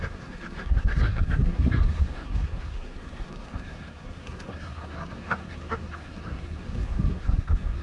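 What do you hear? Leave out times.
Domestic ducks quacking in short clusters of calls, with some low rumbles under the loudest ones. Underneath is the steady splash of a small waterfall spilling into the pond.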